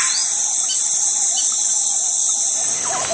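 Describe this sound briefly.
Natural ambience of insects and birds.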